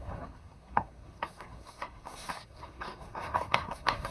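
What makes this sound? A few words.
screwdriver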